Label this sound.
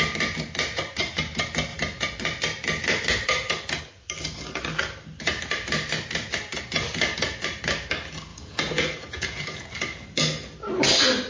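spoon stirring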